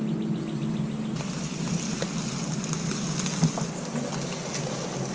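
Golf cart towing a small boat on its trailer, heard faintly: a steady hiss with scattered light ticks and rattles. For the first second or so there is only a low steady hum.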